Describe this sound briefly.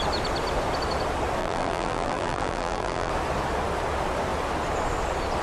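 Steady rushing of river water, with small birds chirping and singing in short, high phrases at intervals throughout.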